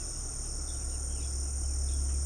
Soundscapes > Urban
AMBSea-Summer Country Road bordering marshland on Oyster Bay, early morning, crickets, birds, passing traffic, 615AM QCF Gulf Shores Alabama Zoom F3 with LCT 440 Pure
County Road bordering marshland on Oyster Bay, Gulf Shores, Alabama. Passing traffic, birds, crickets, wind, 6:15AM, summer.
marsh, birds, summer, traffic, field-recording, morning, crickets